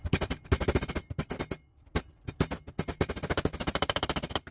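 Brass hammer rapidly tapping a new front seal into a 4L60E transmission pump body, about ten taps a second in two runs with a short pause about two seconds in, stopping just before the end as the seal seats.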